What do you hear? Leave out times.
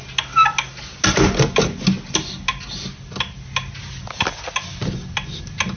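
Mechanical pendulum wall clock's brass movement ticking steadily.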